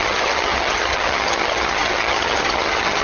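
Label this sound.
hiss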